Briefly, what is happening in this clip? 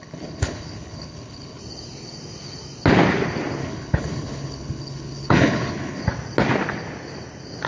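Aerial firework shells bursting overhead.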